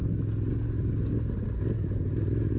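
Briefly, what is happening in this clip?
Yamaha Ténéré 700's parallel-twin engine running steadily through a Yoshimura RS-12 slip-on exhaust while riding, with the tyres clattering over loose gravel and rocks.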